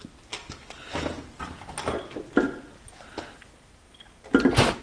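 Aluminium cylinder head knocking and scraping against a Ford 302 small-block as it is lowered onto the deck and worked over the locating dowels, with a louder thump about four and a half seconds in.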